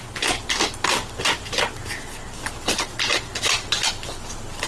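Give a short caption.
An oracle card deck being shuffled by hand.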